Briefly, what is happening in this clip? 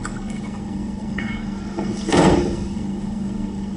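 Warm water poured from a stainless-steel kettle into a small glass cup, trickling and dripping faintly.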